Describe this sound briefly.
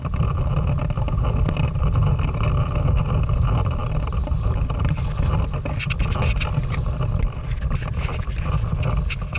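Steady wind rumble on a GoPro camera's microphone.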